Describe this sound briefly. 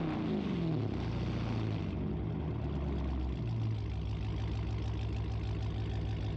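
2017 Dodge Charger Daytona 392's 6.4-litre HEMI V8, straight-piped with catless mid-pipes and no resonator or muffler, running loud at idle.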